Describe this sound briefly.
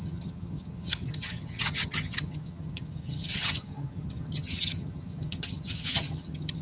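Wood campfire crackling.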